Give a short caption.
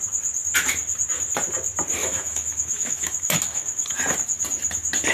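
A cricket trilling steadily at one high pitch, with a few light knocks and clicks scattered through.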